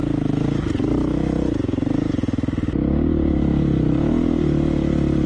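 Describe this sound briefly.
Dirt bike engine running and revving, its pitch wavering up and down, as the bike struggles stuck on a steep hill climb.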